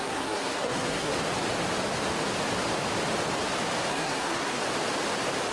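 Steady rush of a fast, shallow river running over rocks and rapids.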